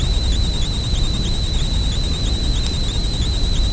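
Steady background hiss and low rumble with a constant thin, high-pitched whine, wavering slightly a few times a second.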